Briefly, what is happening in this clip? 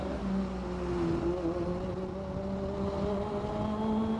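Kawasaki ZX-25R's 250 cc inline-four engine under way.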